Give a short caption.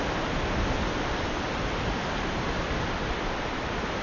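Steady rush of sea surf on a sandy beach, mixed with wind.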